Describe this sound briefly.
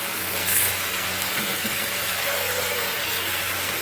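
Tuna and onions frying in oil in a pan, a steady sizzling hiss.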